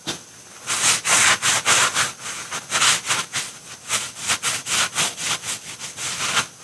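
A cloth towel wiping denatured alcohol across the face of a planed black walnut board. Starting about half a second in, the towel makes a quick run of soft rubbing strokes, about three a second.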